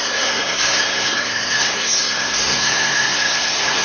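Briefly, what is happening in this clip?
Automatic shrink-wrap machine for milk bottles running: a loud, steady hiss from the shrink tunnel and its blowers, with a thin, steady high whine and scattered rattles from the conveyor.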